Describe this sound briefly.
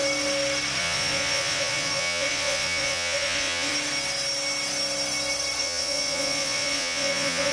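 Align T-Rex 600 electric RC helicopter in flight: a steady high whine from its electric motor and drivetrain over the rush of the main rotor, the rushing swelling and easing a few times as it manoeuvres.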